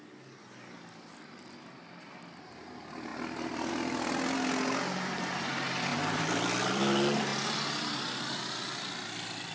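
Case IH Puma 180 tractor's six-cylinder turbo diesel, exhaust straight-piped off the turbo, driving up and past close by. The sound builds from about three seconds in, is loudest for about a second just past the middle, then falls away as the tractor moves off.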